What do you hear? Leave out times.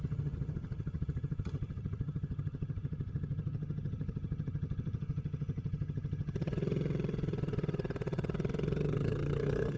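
Honda Rebel 300's single-cylinder engine running as the bike slows for a stop, dropping to a slow, even near-idle beat.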